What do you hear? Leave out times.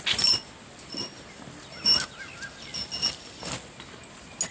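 Metal tethering chains rattling and clinking in short, irregular bursts as a water buffalo is chained to a wooden stake.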